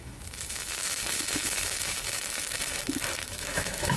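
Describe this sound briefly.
Pancake batter sizzling faintly in butter in a non-stick frying pan, while a slotted metal turner scrapes and knocks against the pan as it is worked under the pancake.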